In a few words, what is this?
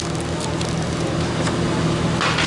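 sticker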